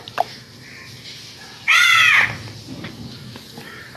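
A few sharp clicks in the first half second, then about two seconds in a single loud, harsh bird call lasting about half a second.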